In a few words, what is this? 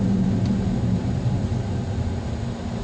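car interior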